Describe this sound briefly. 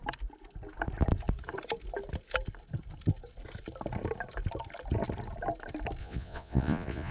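Water sloshing and gurgling, heard muffled through an underwater camera housing.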